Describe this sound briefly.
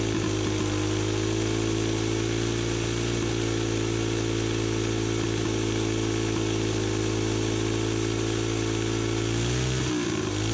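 Tillotson 212cc single-cylinder engine, governor removed, running while its new Tillotson TCT carburetor is tuned.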